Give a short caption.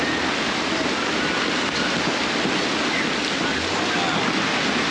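Hail and heavy rain pelting down in a dense, steady hiss.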